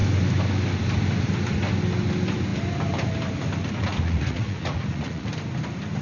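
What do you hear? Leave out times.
A motor engine passing by.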